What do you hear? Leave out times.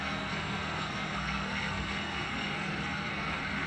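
Wagner heat gun blowing steadily, its fan motor humming under the rush of hot air as it warms paint protection film to shape it into a door handle recess.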